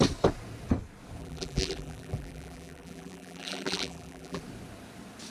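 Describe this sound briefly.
Offcut sheets of MDF knocking and scraping against each other and the board rack as they are pulled out by hand.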